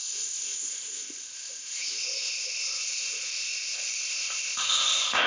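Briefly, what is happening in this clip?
Heat gun blowing hot air: a steady airy hiss with a faint whine.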